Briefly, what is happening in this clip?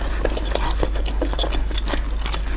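Close-up eating sounds.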